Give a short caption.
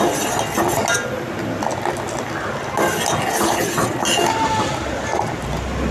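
Steel ladle and spoon stirring milk in a stainless-steel saucepan, clinking and scraping against the pan at irregular intervals.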